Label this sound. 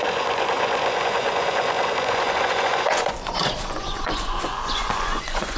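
footsteps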